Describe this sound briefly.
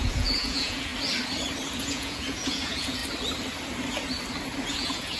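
A shallow, rocky mountain stream trickling steadily, with small birds chirping in short, high calls throughout.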